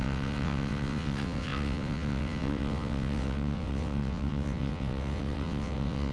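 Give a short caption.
A cargo truck's engine running steadily as the empty truck drives over a rough dirt track, with light clicks and rattles from the body and bed.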